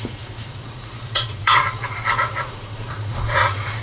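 Metal tools clinking and scraping against the open aluminium crankcase of a Predator 212cc engine as a socket on an extension is worked inside it. A sharp, ringing clink about one and a half seconds in is the loudest, followed by softer clinks.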